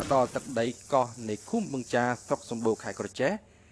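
A man's voice speaking over a steady high-pitched insect buzz. The buzz and the voice stop suddenly near the end, leaving a brief moment of near silence.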